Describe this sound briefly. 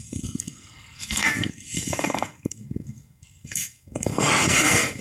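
Handling noises of an angle grinder and its parts: irregular rustling and scraping with a few sharp clicks, in three bursts.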